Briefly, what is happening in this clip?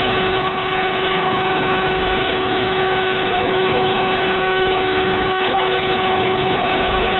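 A loud, steady droning tone that holds one pitch without change, with a faint voice barely showing beneath it.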